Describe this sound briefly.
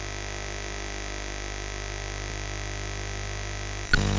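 Commodore 64 sound output from a SIDKick in 6581 emulation, carrying only a faint steady hum.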